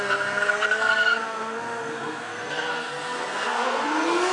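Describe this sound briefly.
Sport motorcycle engines revving hard during stunt riding.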